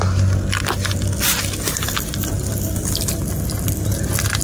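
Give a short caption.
Small fire in a tin can crackling under a foil tray of frying egg.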